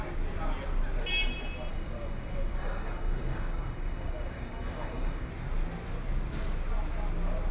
Station exit, Zoom H4n + Soundman OKM II
Miaoli County, Taiwan